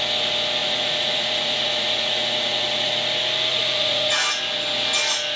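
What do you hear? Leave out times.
Table saw running steadily with a constant hum and hiss.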